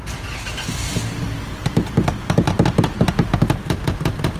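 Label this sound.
hammer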